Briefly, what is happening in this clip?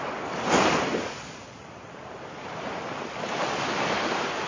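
Ocean waves washing in.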